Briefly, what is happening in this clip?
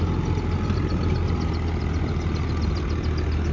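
Eicher 333 tractor's three-cylinder diesel engine running steadily under load, driving a PTO rotavator that churns through dry soil.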